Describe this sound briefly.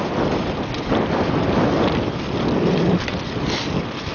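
Wind blowing across the microphone of a camera riding on a moving bicycle: a steady rough rush that swells and eases in gusts.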